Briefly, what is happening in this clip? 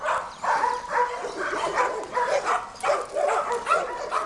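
Many dogs barking and yapping at once, a continuous din of overlapping barks with no let-up.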